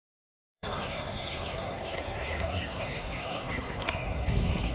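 Silence, then outdoor ambience starting about a second in: many small birds chirping over a low rumble, with one sharp click about four seconds in.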